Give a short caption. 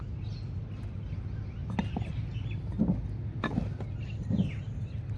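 Clay lids being set down on clay cooking pots.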